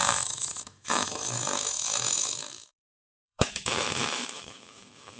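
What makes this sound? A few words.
MIG welder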